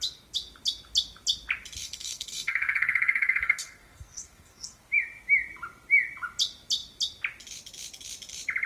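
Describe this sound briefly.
Nightingale singing.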